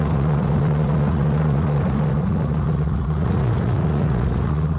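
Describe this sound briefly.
KTM 390 Adventure's single-cylinder engine running at a steady cruising pace on a dirt track.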